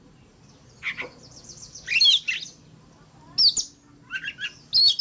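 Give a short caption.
Oriental magpie-robin singing.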